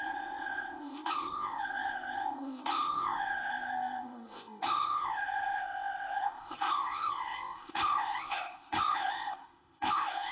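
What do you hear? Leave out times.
Dog howling.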